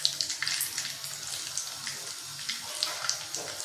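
Hot oil in a small iron tempering pan on a gas burner, sizzling with scattered sharp crackles and pops.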